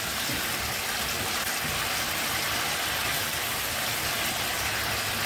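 Minced chicken with garlic paste and ginger sizzling steadily in hot oil in a nonstick frying pan as it is stirred with a plastic spatula.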